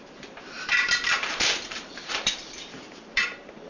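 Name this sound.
toy pieces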